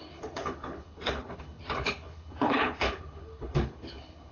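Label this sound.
drill press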